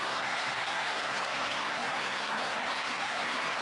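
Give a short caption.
Steady, even hiss of noise that does not change.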